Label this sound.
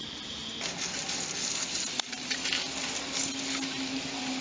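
water splashing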